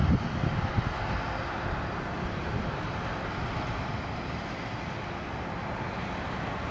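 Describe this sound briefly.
New Holland combine harvester running steadily under load while harvesting oilseed rape, a constant engine and threshing drone.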